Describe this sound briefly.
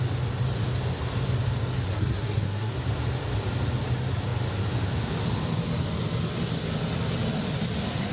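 Flame burners under a slow-moving rail wagon heating the rails: a steady rushing of flame over the low rumble of the wagon on the track.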